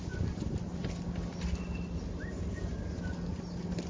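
A steady low hum runs throughout, with scattered soft clicks and a few short, faint, high chirps spaced a second or so apart.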